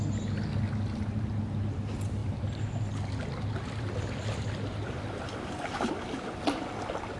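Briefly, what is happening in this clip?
River current flowing steadily, an even rushing of water.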